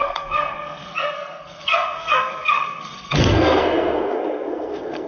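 Deer hounds baying on a running deer, then a single loud gunshot about three seconds in that rings out and fades over the next two seconds: the shot that downs the deer.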